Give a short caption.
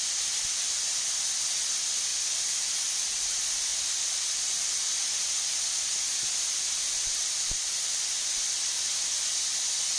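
Compressed air hissing steadily out of an air compressor tank as it is bled down.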